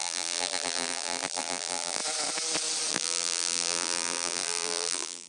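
Reciprocating saw running and cutting through the copper return-bend tubes along the edge of an air-conditioning coil, with a steady motor tone and rattling clicks. It starts suddenly and winds down shortly before the end.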